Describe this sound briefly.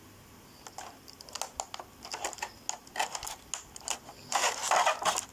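Clear plastic blister-pack tray crinkling and crackling as it is handled.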